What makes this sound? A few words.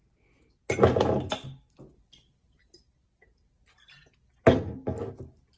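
glass bottle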